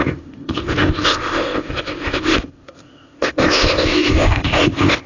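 Close handling noise as a camera is fitted inside a scratch-built wooden G scale model tram: rubbing, scraping and small knocks against the tram body, in two spells with a short pause about halfway through.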